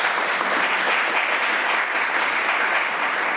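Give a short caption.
Audience applauding.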